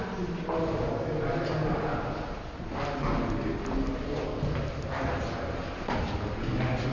Amtshaus Pelkum, Hamm, Germany - Ilsemarie von Scheven talks local history in situ
We visit the town hall (Amtshaus) Pelkum with the former city archivist Ilsemarie von Scheven. The 93-year-old guides us through the building along her memories. The staircase and corridors awaken memories; most of the rooms less so; a journey along Ms von Scheven's memories of a time when the archives of the new independent city of Hamm were housed here in the building or rather, were re-created under the careful hands of two, quote von Scheven, "50-year-old non-specialists"; a re-creation, literally like a Phoenix rising from the ashes. The women's mission was to "build a replacement archive for the city". The town's archives had been burnt down with the town hall in the bombs of the Second World War; the only one in Westphalia, as Ms von Scheven points out.
Where the memory leaves us, we explore what can nowadays be found in the building. The head of the city hall himself grants us access and accompanies us.
Nordrhein-Westfalen, Deutschland